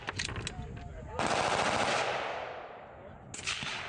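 Gunfire: a few sharp cracks, then a loud sustained burst of fire about one and a half seconds in that trails away, and another shot near the end.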